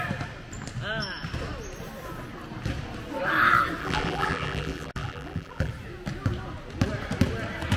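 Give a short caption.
A basketball bouncing repeatedly on a gym's hardwood floor as children dribble and run up the court, with scattered voices of players and spectators echoing in the hall.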